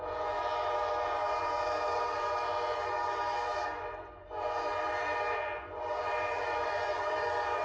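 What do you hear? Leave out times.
Approaching diesel freight locomotive sounding its air horn in a grade-crossing pattern.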